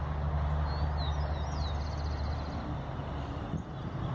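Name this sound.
engine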